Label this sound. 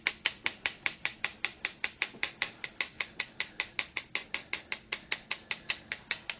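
spoon on sieve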